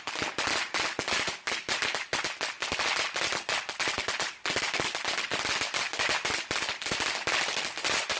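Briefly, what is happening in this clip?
Ghengis Fireworks Mega Eruption fountain firework burning.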